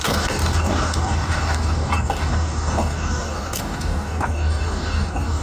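A few scattered sharp taps or clicks over a steady low hum, with a faint, evenly repeating high chirp from about three seconds in.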